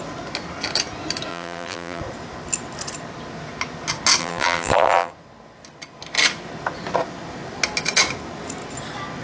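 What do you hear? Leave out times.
Steel bolts clinking against each other in a hand and tapping into the bolt holes of an NS150 motorcycle engine crankcase as they are set in place: a string of sharp metallic clicks and clinks, broken by two short silent gaps.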